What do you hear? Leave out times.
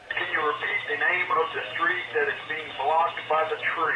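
Amateur radio voice transmissions heard through a radio's speaker, narrowband and muffled, broken by short gaps of hiss.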